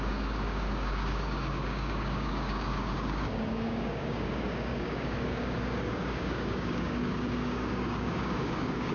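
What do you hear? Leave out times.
Farm tractors' diesel engines running as a Case IH Magnum and John Deere tractors pull out of the machine shed and past close by, swelling a little as one passes.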